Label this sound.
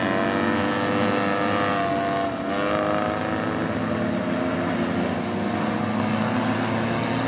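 race car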